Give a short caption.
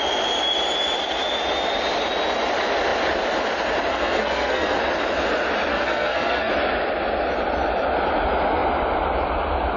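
Business jet's rear-mounted jet engines spooling up for a takeoff roll.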